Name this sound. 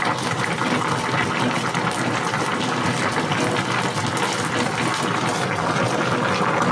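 boiling water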